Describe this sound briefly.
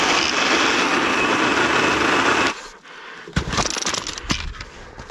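Powered pole saw running steadily as it cuts an overhead branch.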